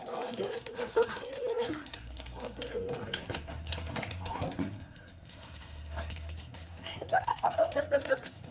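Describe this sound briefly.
Several small dogs, a miniature schnauzer among them, playing and wrestling on a hardwood floor: scuffling and light clicking of claws and collar tags, with a few short whining calls.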